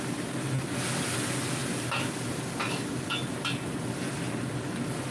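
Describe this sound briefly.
Bean sprouts and garlic chives sizzling in a wok while a metal spatula stirs them, scraping and clinking against the wok in irregular strokes, over a steady low hum.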